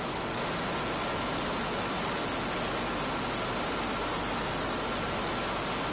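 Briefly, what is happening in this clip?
Loud, steady din of an automatic flour-bagging machine filling a sack at its spout.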